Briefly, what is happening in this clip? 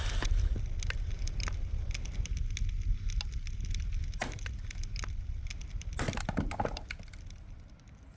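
Axe splitting firewood on a chopping block: a string of sharp wooden cracks and splintering snaps.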